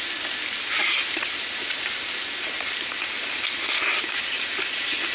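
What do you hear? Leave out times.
Close-up eating sounds of chicken eaten by hand: chewing and lip smacking, heard as irregular short sharp clicks over a steady outdoor hiss.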